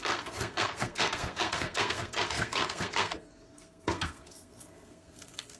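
Manual pull-cord food chopper being worked for about three and a half seconds, its blades spinning through cilantro and parsley in a quick run of rattling strokes. A single knock follows about a second later.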